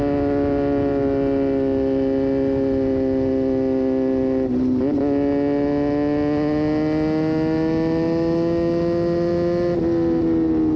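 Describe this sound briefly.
Sport motorcycle engine with an aftermarket exhaust running under way at steady revs. Its note drifts slowly up and down.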